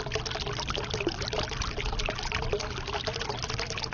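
Water trickling steadily over rocks, with many small splashes and drips.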